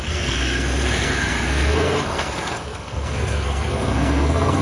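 Toyota LandCruiser 70 Series engine pulling in first gear through a water crossing. The revs swell twice, the second time from about three seconds in.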